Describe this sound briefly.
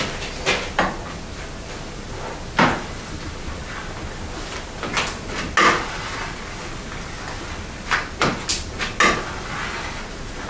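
Scattered knocks, clicks and brief rubbing sounds of objects being handled.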